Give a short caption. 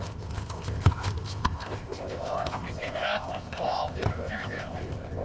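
Sharp, irregular pocks of paddles hitting plastic pickleballs on several surrounding courts, overlapping one another, over distant chatter of players and a steady low hum.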